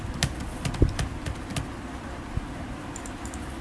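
Typing on a computer keyboard: a quick, irregular run of key clicks over the first two seconds with one louder hit about a second in, then a few light clicks near the end.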